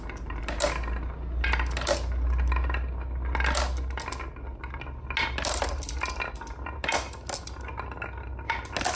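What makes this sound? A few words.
marbles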